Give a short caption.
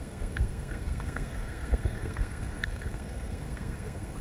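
Gentle lapping of shallow sea water.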